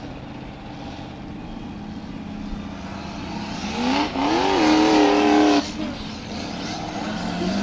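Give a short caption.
A Formula Offroad hillclimb buggy's engine running under load up a steep dirt slope.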